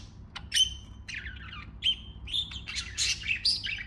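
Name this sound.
budgie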